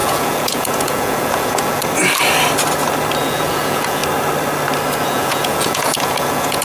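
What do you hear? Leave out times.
Steady road noise inside a moving car.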